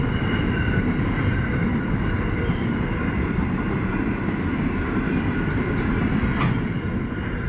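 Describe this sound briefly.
Container wagons of a freight train rolling past at speed, a steady rumble of wheels on rail broken by irregular sharp clacks at the rail joints and crossing, with a thin steady squeal from the wheels.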